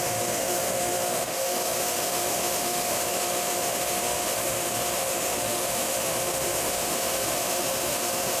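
Greenworks GPW2000-1 electric pressure washer spraying a jet of water onto a painted car hood: a steady whine from the motor and pump under a steady hiss of spray.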